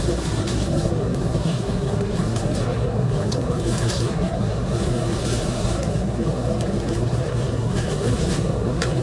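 Clear plastic sleeve and cardboard record packaging rustling and crinkling as a gatefold vinyl record is handled, with scattered faint clicks, over a steady low background hum.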